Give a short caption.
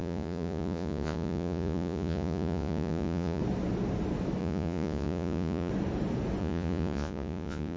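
Steady airliner cabin noise from the engines and rushing air on approach, with a constant low hum and a few short clicks.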